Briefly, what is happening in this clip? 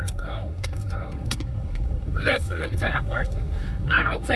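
Steady low rumble of a car heard from inside the cabin, with a voice coming in and out over it.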